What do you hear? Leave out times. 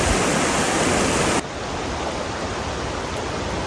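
Steady rush of a mountain stream.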